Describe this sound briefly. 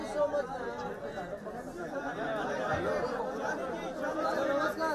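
Chatter: several people's voices talking over one another, with no one voice standing out.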